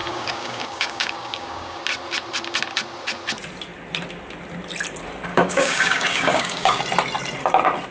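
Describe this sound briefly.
Plastic salad spinner spinning freshly washed salad greens.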